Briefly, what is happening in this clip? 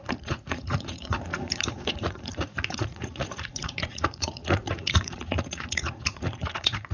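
Close-miked chewing of seafood: a dense, unbroken run of sharp wet clicks and crunches from the mouth.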